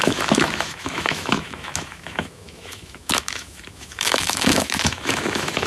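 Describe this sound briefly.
Blocks of gym chalk crushed and crumbled by hand.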